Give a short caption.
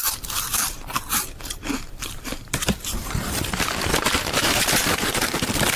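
Crisps being crunched and chewed close to the microphone, with the crisp packet's plastic crackling.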